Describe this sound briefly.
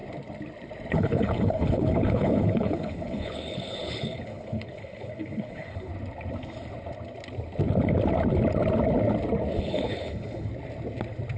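Scuba breathing through a regulator, heard underwater.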